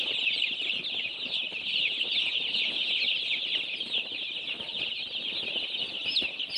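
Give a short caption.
A large flock of baby chicks peeping all at once.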